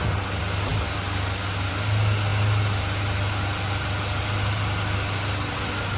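Maxus pickup truck's engine running at a low, steady idle as the truck creeps forward, swelling slightly about two and a half seconds in.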